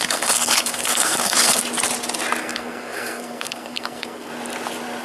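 Handling noise at a workbench: a cluster of light clicks, knocks and rustling over the first two seconds, then scattered fainter clicks, over a faint steady hum.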